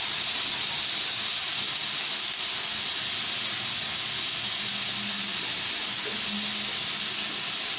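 Chicken pieces sizzling in hot oil in a kadhai: a loud, steady hiss.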